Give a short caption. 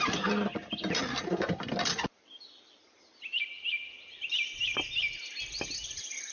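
Handling noise from fitting the parts of a miniature hand pump.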